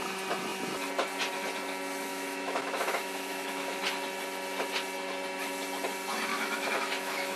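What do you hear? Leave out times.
Gravity-feed air spray gun spraying finish: a steady hiss of compressed air over a constant mechanical hum, with scattered small clicks and knocks.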